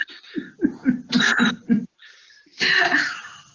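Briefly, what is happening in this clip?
Two women laughing: breathy chuckles and short bursts of laughter, on and off throughout.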